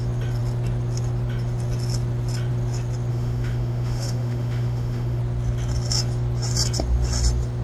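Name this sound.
scratching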